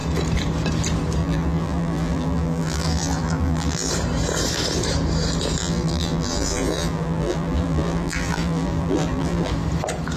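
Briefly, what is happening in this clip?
Close-miked crackling and tearing of crisp fried meat pulled apart by hand.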